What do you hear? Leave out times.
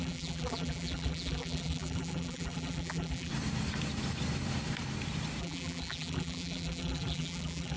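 Outdoor field ambience.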